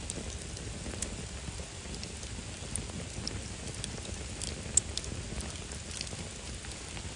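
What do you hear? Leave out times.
Wood campfire of split logs burning, crackling with scattered sharp pops, a few louder than the rest, over a steady low rumble.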